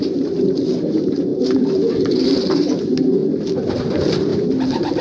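Many domestic pigeons cooing at once, a continuous overlapping chorus, with scattered clicks and rustling from a spoon stirring a basin of dry seed mix.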